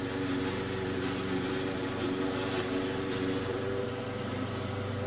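A small engine running steadily, its pitch wavering slightly, with a little extra hissing noise about two seconds in.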